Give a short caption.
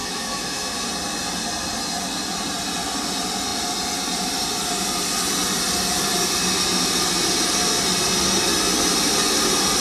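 BR Standard Class 4MT 2-6-4 tank locomotive 80136 drifting slowly in without exhaust beats, its steam hissing steadily.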